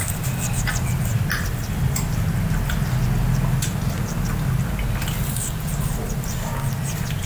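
A green parakeet's beak nibbling and scraping at a piece of soft fruit, a run of faint, irregular small clicks and wet ticks over a low steady hum.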